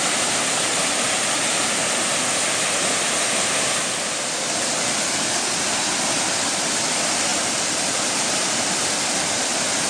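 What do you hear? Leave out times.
Waterfall.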